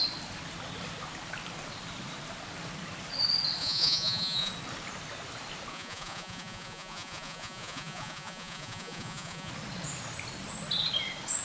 Carennac - Oiseaux de la Dordogne
A la sortie de Carennac, le long d'un petit bras de la Dordogne, les oiseaux dans la forêt
Zoom H5 + XYH-5